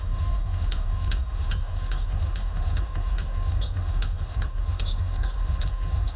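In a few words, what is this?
bolt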